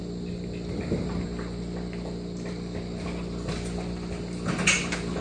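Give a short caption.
Puppies eating dry kibble from a metal tray, with soft crunching and scattered small clicks, over a steady low hum.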